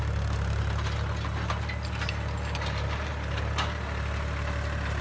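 Powertrac Euro 50 tractor's diesel engine running steadily while it drives a power harrow through dry soil, a low even drone with a few sharp ticks over it.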